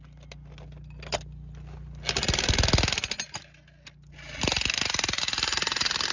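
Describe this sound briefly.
Jackhammer chiselling into rock around geodes, running steadily for a long stretch.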